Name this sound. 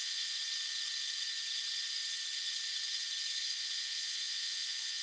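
hiss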